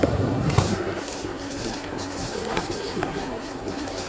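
Marker pen writing on a paper flipchart pad in short, faint scratching strokes, with a single click a little under a second in.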